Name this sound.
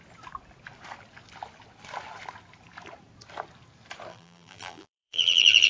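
bird call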